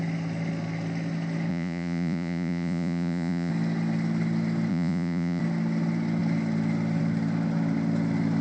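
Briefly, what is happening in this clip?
A Walker ride-on mower and its towed paddock vacuum running at a steady speed.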